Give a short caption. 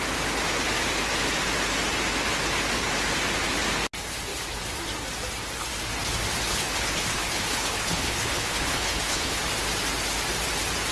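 Steady rain falling on a tiled terrace, an even hiss.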